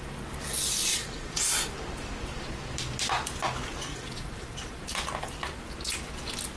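Close-up eating sounds: a mouthful being chewed, with a few sharp clicks of a metal spoon against a plastic rice tub and two short hissy sounds about a half and one and a half seconds in.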